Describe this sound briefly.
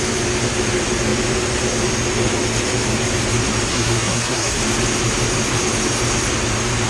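Paint spray booth's ventilation fans running: a steady drone with a constant low hum and a faint high whine.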